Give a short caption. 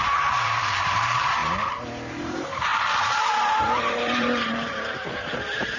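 Nissan 370Z's 3.7-litre V6 revving hard, its pitch rising and falling as the car drifts, over loud tyre squeal from the rear tyres spinning and sliding.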